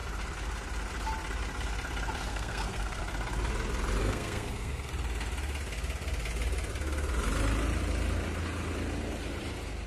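Tractor diesel engine running steadily at low revs, a loud deep rumble that swells a little midway.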